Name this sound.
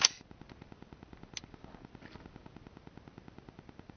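rifle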